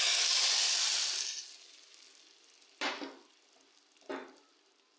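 Hot tadka oil with whole dried red chillies and green chillies poured onto cooked moong dal, sizzling hard and dying away within about two seconds. Two short, separate noises follow about three and four seconds in.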